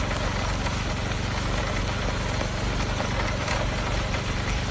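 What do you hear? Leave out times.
Engine of a slow-moving vehicle running steadily, a low hum under a steady rush of road and wind noise.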